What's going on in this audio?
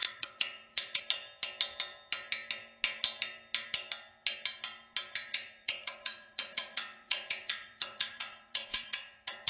Sound effects > Objects / House appliances
Valla metal
Touching a metal surface with a branch in the middle of the El Picacho National Park.
fence, metal, park, percussion